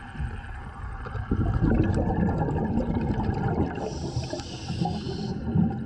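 Underwater bubbling: a stream of air bubbles rising past the camera, a dense crackling gurgle that sets in about a second in, over a steady underwater hum.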